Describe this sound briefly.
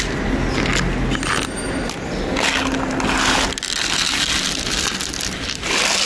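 Dry cat kibble poured from a plastic bottle into a plastic bowl in about four short rushes.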